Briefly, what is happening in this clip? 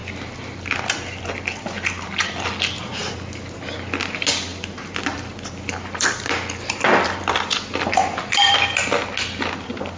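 Close-up eating of braised noodles: wet chewing and chopsticks clicking against a ceramic bowl.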